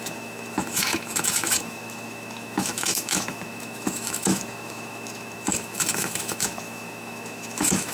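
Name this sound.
carving tool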